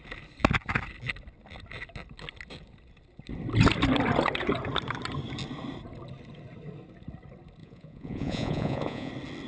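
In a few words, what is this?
diver bubbles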